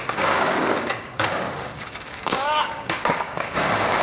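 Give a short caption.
Skateboard wheels rolling on concrete, broken by several sharp wooden clacks of the board popping and landing.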